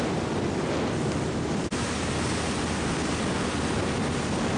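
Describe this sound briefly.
Motorboat's outboard motor running steadily under way, with water rushing past the hull and wind buffeting the microphone.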